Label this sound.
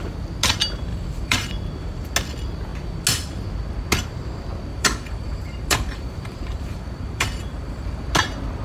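garden hoe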